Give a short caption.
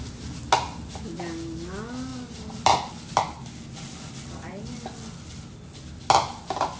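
A plastic-gloved hand mixing tuna and mayonnaise in a ceramic bowl, with about a dozen sharp knocks and clicks against the bowl at irregular intervals.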